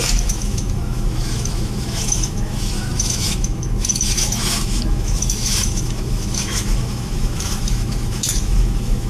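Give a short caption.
A tissue rubbing and scraping over an aluminium lamp block to wipe off excess paste. Light clicks and clinks come as the metal part is handled and turned, over a steady low hum.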